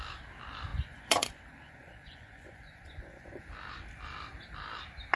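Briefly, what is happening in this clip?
Birds calling over and over, with a few sharp clicks.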